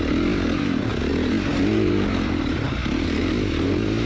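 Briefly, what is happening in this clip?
Dirt bike engine running loudly, its revs rising and falling as it is ridden.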